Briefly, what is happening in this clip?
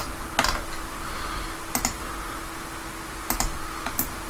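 Computer mouse clicking: about eight separate short clicks, some in quick pairs, over a faint steady hum.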